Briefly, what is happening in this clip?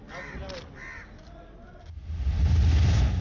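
A news transition whoosh.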